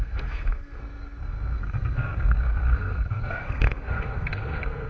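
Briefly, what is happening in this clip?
Axial Wraith RC rock crawler's electric motor and gears whining steadily, heard close up from on board, with knocks and scrabbling as it climbs over loose dirt and stones.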